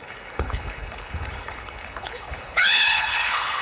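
Table tennis rally ending: a dull thud and sharp clicks of the ball on bats and table. About three seconds in comes a sudden burst of high-pitched shouts and cheering as the point is won.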